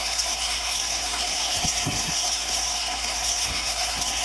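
BurCam 3/4 HP jet booster pump running steadily against a closed discharge, building pressure toward its cut-out point: a steady low hum with a high whine over it.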